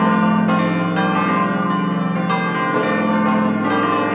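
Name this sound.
church bells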